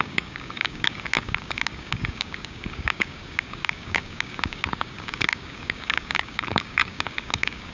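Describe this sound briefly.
Heavy rain, with drops striking the camera as irregular sharp ticks over a steady hiss.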